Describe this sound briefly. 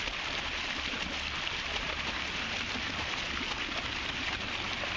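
Steady rushing hiss of sea water and wind heard from a moving boat.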